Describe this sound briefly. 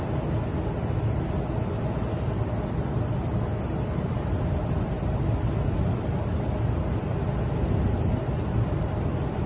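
Steady low rumble of a large ship underway, with wind buffeting the microphone.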